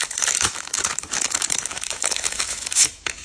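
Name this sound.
paper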